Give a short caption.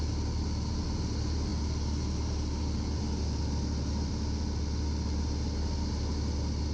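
Piper PA-28's piston engine and propeller droning steadily, heard inside the cabin with a hiss of airflow.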